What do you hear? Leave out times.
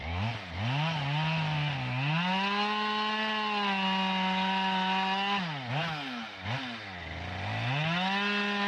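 Husqvarna 572 XP two-stroke chainsaw bucking firewood.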